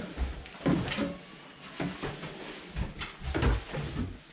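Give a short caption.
Footsteps going down wooden steps and across the plank deck of a wooden sailing ship.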